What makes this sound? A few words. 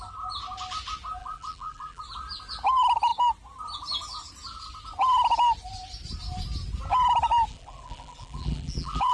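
zebra dove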